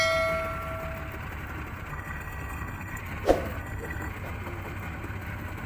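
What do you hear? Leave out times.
Small boat's 30-horsepower outboard motor running steadily.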